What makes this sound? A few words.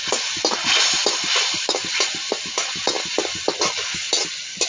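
stirring pan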